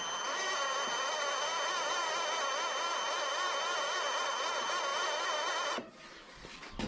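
Electric drill running with a 6.8 mm bit, drilling out a stripped thread in a Honda CRF450's cylinder head to take an M8 Helicoil insert. Its whine wavers in pitch as the bit bites, then it stops about five and a half seconds in, followed by a short knock.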